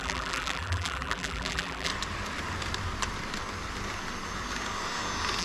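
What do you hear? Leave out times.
HO scale model trains running on KATO Unitrack: a steady rolling rattle of small metal wheels with quick clicks over the rail joints, swelling as a pair of DD51 diesel models passes close by.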